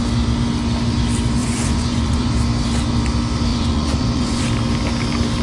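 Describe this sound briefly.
Steady low rumble with a constant hum, unchanging throughout, with a few faint light ticks over it.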